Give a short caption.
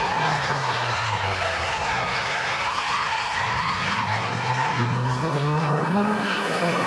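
Drift cars sliding through corners: engines revving hard, their pitch rising and falling again and again as the drivers work the throttle, over a continuous screech of spinning, sliding tyres.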